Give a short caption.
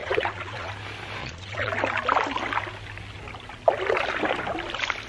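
Canoe paddle strokes.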